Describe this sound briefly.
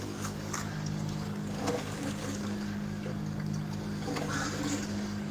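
Water gurgling and splashing in an aquaponics fish tank and its drain.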